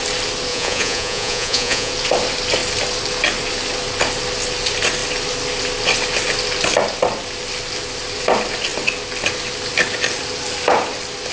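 Food frying in a pan on a gas stove, a steady sizzle, with a spatula stirring and knocking against the pan now and then, the loudest knocks about seven, eight and a half and eleven seconds in.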